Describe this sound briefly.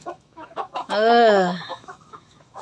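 Silkie chicken clucking as it feeds.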